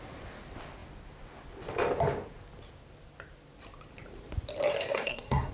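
Cream being poured into a bowl, a faint liquid pouring and dripping, with louder stretches about one and a half seconds in and near the end.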